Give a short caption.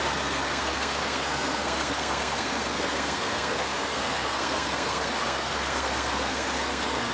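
Rushing water of a rocky stream cascading over boulders, a steady rush with a low rumble.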